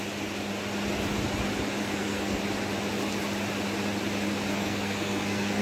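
Steady low electrical hum with an even hiss over it, and a few soft low thumps about a second in and again near the end.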